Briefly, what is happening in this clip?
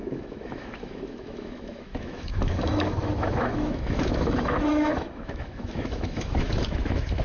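Mountain bike ridden fast down a forest dirt trail: the rolling noise of the tyres over dirt and roots, with the bike rattling over bumps. It comes in surges that drop away briefly a few times.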